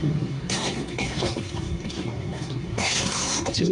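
A metal spatula scraping and stirring a thick banana-flower and prawn mixture around a metal kadai, in irregular strokes. There is a longer run of scrapes near the end.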